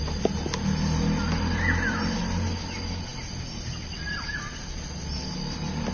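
Outdoor ambience: a steady high-pitched insect drone with a low background rumble, and a few short bird chirps about one and a half and four seconds in.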